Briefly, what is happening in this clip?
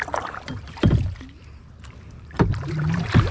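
Fishing boat on the water: a steady low hum throughout.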